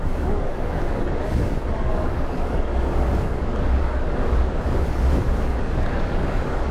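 Steady, loud low engine rumble with a wash of noise on a ferry's vehicle deck; it breaks off abruptly near the end.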